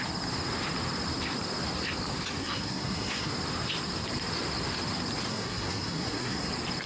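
Insects chirring steadily in a high, even, pulsing band, with one short faint click about two and a half seconds in.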